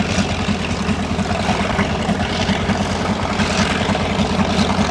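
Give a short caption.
Grumman TBM-3E Avenger's 14-cylinder Wright R-2600 Twin Cyclone radial engine running steadily at idle, its propeller turning, with an even rumbling beat that holds the same pitch throughout.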